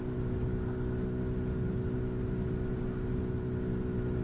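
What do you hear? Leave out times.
Sportbike engine running at a steady cruising pitch with low wind rumble on the microphone.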